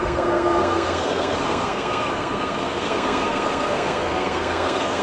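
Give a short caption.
Steady background din of a large exhibition hall, with a thin steady high tone running through it.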